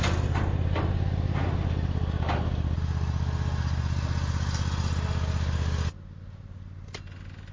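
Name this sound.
lawn mower engine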